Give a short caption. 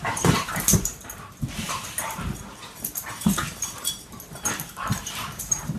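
Dog making short, irregular low vocal sounds throughout.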